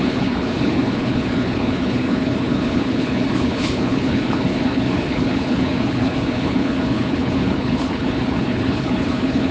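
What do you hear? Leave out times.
Steady mechanical hum of running equipment, with a thin steady tone over it and a few faint brief ticks.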